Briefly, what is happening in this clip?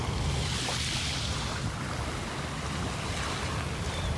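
Small waves from a calm sea washing gently onto the beach as the tide comes in, a steady soft wash.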